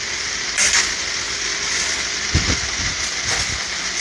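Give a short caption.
Scattered sharp clicks and low knocks of metal and plastic parts being handled with a screwdriver inside an open Riso duplicator's drum mechanism, over a steady hiss.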